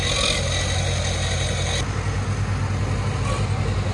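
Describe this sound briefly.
Heavy diesel engines of a Howo dump truck and a crawler bulldozer running hard under load as the dozer pushes the sand-bogged truck. The low engine drone is steady, with a few brief high-pitched tones.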